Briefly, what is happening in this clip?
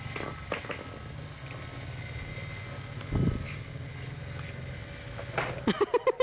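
Skateboard wheels rolling over pavement, a steady rumble.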